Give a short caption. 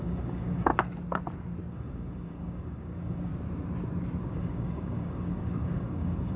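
Skateboard on a concrete skatepark: a few distant clacks of the board.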